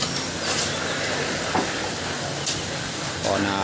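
A small engine running steadily with a low hum, and a few sharp knocks from construction work.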